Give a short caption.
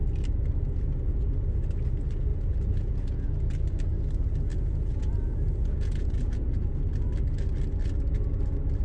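Truck engine running with a steady low rumble, heard from inside the cab.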